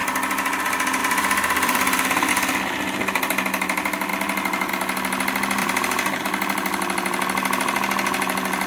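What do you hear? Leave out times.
Wilesco D20 model stationary steam engine running under steam.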